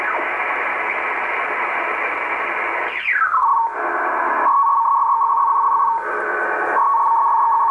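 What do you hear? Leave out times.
Icom IC-R8500 communications receiver tuned in upper sideband across the 13 MHz utility signals, giving steady static hiss.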